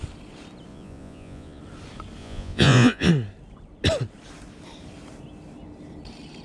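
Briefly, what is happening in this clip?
A man coughs.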